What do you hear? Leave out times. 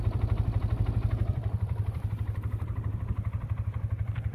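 2013 Polaris Sportsman 550 EFI ATV's single-cylinder engine running steadily as the quad is ridden slowly around.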